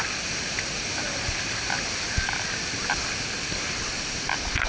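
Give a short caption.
Water sloshing and splashing around a GoPro held at the surface by a swimmer in a waterfall pool, over a steady rush of water.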